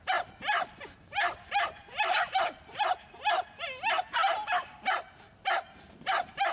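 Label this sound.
dog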